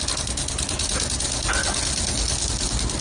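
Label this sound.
parrot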